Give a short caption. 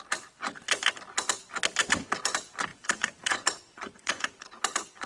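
Ratchet strap being cranked tight: a rapid, uneven run of sharp metal clicks as the strap takes up tension to pull a frozen-in mower deck loose.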